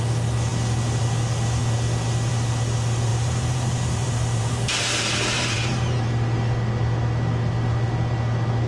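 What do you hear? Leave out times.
Ozone generator humming steadily as ozonated oxygen bubbles through liquid ammonia, with a soft hiss of gas.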